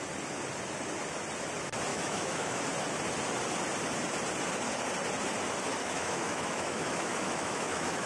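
Steady rushing of water from a rocky forest stream, growing louder about one and a half seconds in.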